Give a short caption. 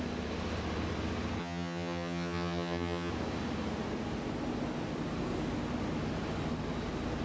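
Four Wright R-1820 Cyclone radial engines and propellers of a Boeing B-17 Flying Fortress in flight, a loud, steady drone heard inside the fuselage together with a heavy rush of airflow.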